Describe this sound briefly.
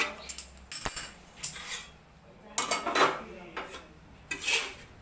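Metal kitchen utensils clinking and knocking against an iron tawa and a gas stove while rotis are cooked, in a string of separate sharp clicks and clatters.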